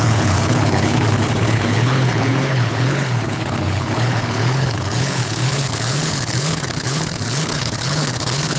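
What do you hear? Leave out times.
Limited Modified pulling tractor's engine running at full throttle under load as it drags the pulling sled, its low note wavering rapidly up and down.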